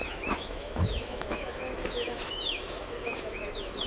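Birds chirping steadily in quick, repeated high notes that sweep downward, with a few footsteps on a tiled walkway, one heavier step about a second in.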